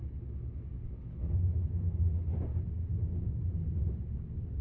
Zugansage Bern mit Weiterfahren
Zugansage für Weiterfahrten